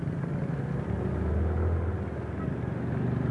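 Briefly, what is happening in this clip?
Moving vehicle on the road: steady wind and road rumble with engine hum.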